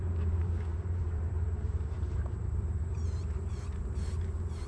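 Honeybees humming steadily in an opened Langstroth hive. From about three seconds in, a run of short high chirps repeats several times.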